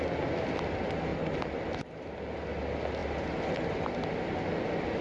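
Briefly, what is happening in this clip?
Ride noise inside a moving bus: engine and tyre noise running steadily, with small rattles and clicks through the cabin and a few brief dips in level.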